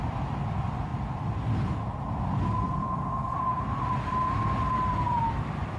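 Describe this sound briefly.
Strong wind buffeting the microphone: a loud, steady rumble.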